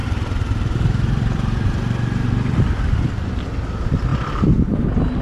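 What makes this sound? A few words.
motor vehicle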